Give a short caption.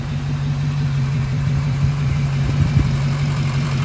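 A 6.0 Powerstroke V8 turbo-diesel, swapped into a 1986 Ford bullnose truck, running as the truck is driven around the yard. A steady low hum holds throughout.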